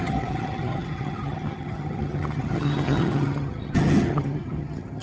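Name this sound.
background noise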